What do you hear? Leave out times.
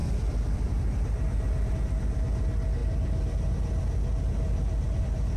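Passenger ferry's engine running under way, a loud steady low drone heard from the open deck.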